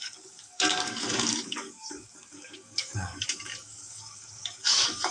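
A ladle stirring and scooping broth in a large pot of freshwater snails in yellow soup. Broth splashes and pours back off the ladle about half a second in and again near the end, with light ladle knocks between.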